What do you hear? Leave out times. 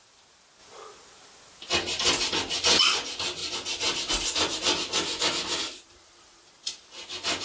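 Plasterboard being scraped at its edge in three long stretches of quick, repeated rasping strokes.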